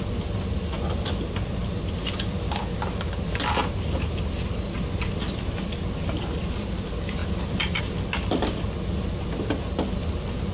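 Scattered light clicks and rattles of hands working a plastic RC car chassis and pulling its strap, over a steady low hum.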